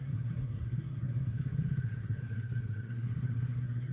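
Triumph Bonneville T120's parallel-twin engine running under way on the road, a steady pulsing note that dips and changes about three seconds in.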